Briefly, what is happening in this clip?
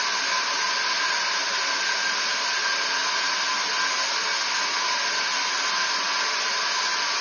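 Steady loud hiss of compressed air rushing into a hyperbaric recompression chamber as it is pressurised for the descent.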